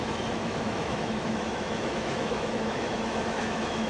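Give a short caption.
Double-stack intermodal freight train rolling past: a steady rumble of steel wheels on rail, with a steady low tone running through it.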